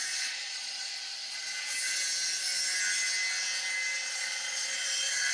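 Homemade copying machine's high-speed saw, spun by a 1.1 kW three-phase electric motor, running and cutting a wooden blank: a steady whine with a strong hiss that eases off briefly about half a second in, then comes back up.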